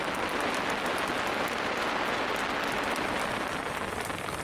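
Large crowd applauding, a dense patter of clapping that thins out near the end.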